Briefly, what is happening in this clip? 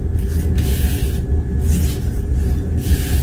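Hands smoothing and pressing a strip of lace down onto a glued paper page.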